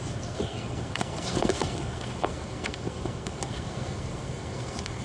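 A short falling bird whistle, then a cluster of sharp clicks and snaps over about a second and a half, with a few fainter ticks after.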